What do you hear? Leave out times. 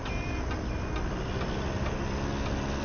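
Yamaha Jog engine running while the bike rides along, its pitch rising and falling with the throttle, over a steady low rumble of wind and road.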